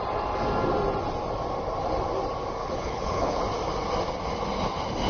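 JR E657 series limited-express electric train approaching along the platform: a steady rumble of wheels on the rails, with some high hiss from the wheels.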